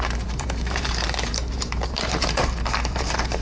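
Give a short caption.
Small clear plastic bag of bolts and hardware crinkling as it is handled.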